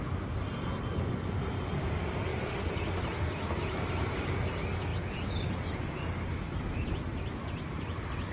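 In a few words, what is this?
background noise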